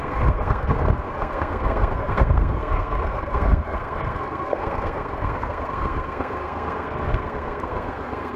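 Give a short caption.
Triumph Explorer motorcycle's three-cylinder engine running as the bike is ridden, its note rising and falling with the throttle over a heavy low rumble.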